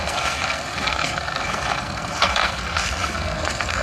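Small wheels of a toy city bus rolling and scraping along rough concrete as it is pushed by hand: a steady gritty rolling noise, with a couple of louder scrapes about two and a half seconds in.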